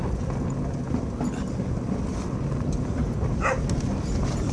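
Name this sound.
dog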